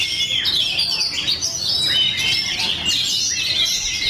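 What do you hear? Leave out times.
Oriental magpie-robins (kacer) singing: a loud, unbroken stream of varied whistles, trills and chattering phrases that overlap one another.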